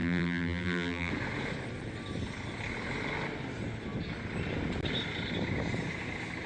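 Diesel engine of a Mercedes-Benz dump truck running steadily as the truck moves slowly forward.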